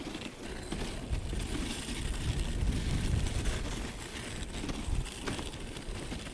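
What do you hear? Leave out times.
Dog sled running over a hard-packed, crusty snow trail.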